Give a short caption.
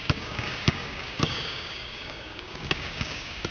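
Basketball bouncing on the court floor during dribbling: about six sharp bounces at uneven intervals.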